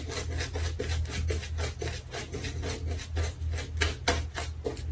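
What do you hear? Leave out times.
Simpson's Trafalgar T2 shaving brush working lather on the face: faint, quick scrubbing strokes over a low steady hum.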